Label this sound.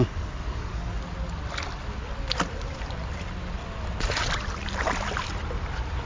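water splashing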